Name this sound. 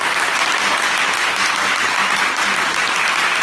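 applause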